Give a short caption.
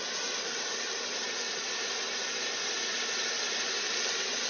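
Kubota ER470 combine harvester running steadily while harvesting rice.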